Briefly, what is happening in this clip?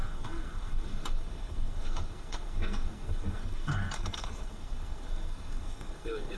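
Loose motorcycle drive chain being handled by gloved hands, its metal links clinking and ticking in scattered, irregular clicks. The chain is slack because the rear sprocket has come loose, with its bolts stripped out and only one left.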